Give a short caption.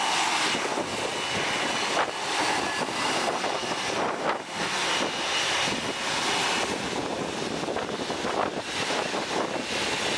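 McDonnell Douglas MD-80-series airliner taxiing, its two tail-mounted JT8D turbofans running steadily at low taxi power with a faint high whine over the engine noise.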